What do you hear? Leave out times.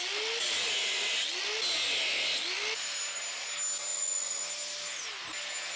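Angle grinder cutting and grinding cast aluminum, its motor pitch dipping and recovering over and over as the disc bites and eases off.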